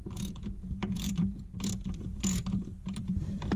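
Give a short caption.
Ratchet with a deep-well socket clicking in runs of quick clicks as a chaincase bolt is tightened down.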